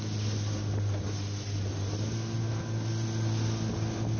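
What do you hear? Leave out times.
A new Yamaha 25DM outboard motor on its first run, driving a small boat along at a steady speed.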